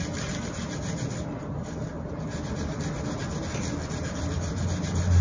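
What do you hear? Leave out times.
Garlic cloves being grated on a fine rasp grater against a plastic cutting board: a continuous high scraping rasp of repeated strokes, broken by short pauses. A few dull knocks come through.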